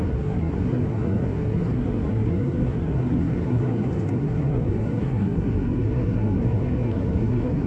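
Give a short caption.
Steady, loud cabin noise inside a Boeing 737-800 heard from a window seat over the wing during its descent: the drone of its CFM56-7B turbofan engines blended with the rush of air along the fuselage, with a faint steady hum running through it.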